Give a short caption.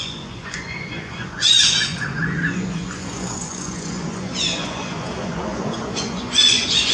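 High-pitched squeaky animal calls.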